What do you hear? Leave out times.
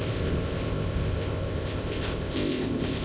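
Steady low rumble of lecture-hall room noise.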